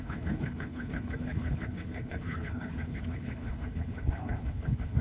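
Boat engine running steadily: a low rumble with a fast, even clatter.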